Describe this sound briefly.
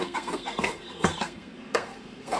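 Brocade cloth rustling and scraping as it is handled and smoothed on a cutting table.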